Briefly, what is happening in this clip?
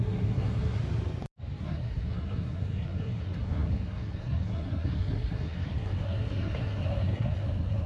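Motorcycle engines rumbling as bikes ride by, a steady low drone.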